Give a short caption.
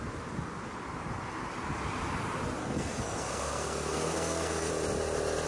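Road traffic.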